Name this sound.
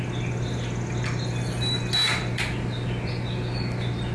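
cordless drill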